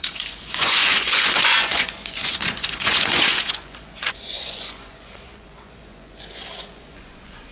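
Clear plastic sheet crinkling and rustling as it is handled and peeled off rolled-out chocolate pastry dough, loudest from about half a second in for three seconds, then a few faint rustles.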